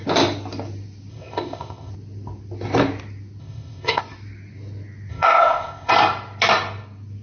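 Pressure cooker being opened and handled: a few separate metal clanks and knocks of the lid and pot, with three louder, briefly ringing ones close together near the end, over a steady low hum.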